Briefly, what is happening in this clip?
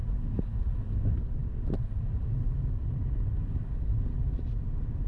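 Road noise inside a moving car's cabin: a steady low rumble of tyres and engine.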